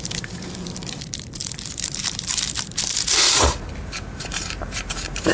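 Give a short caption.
Close handling of small objects and packaging: crinkling and rustling, with scattered sharp clicks and a few short rasping bursts.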